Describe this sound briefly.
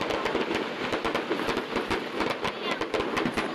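Fireworks barrage.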